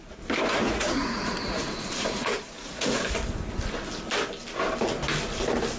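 Clear plastic packaging bag crinkling and rustling as it is handled and pulled open, in irregular crackles with several sharper loud crinkles.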